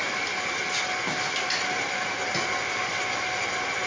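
Steady background hum of room machinery with a constant high whine, broken by a few faint light clicks and knocks.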